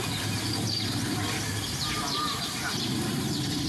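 Small birds chirping, a series of short falling chirps repeated every half second or so, over a steady murmur of distant voices.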